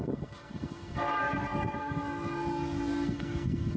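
Church bells ringing from the cathedral's bell tower, with a fresh strike a little over a second in that rings on and slowly fades.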